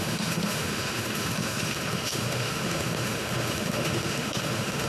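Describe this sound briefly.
A pot of radish and dried fish simmering with a steady low sizzle.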